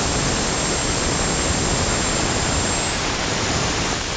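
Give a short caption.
Home-built gas turbine made from a Holset turbocharger, running at idle around 26,000 rpm: a steady, loud rushing roar of air and combustion.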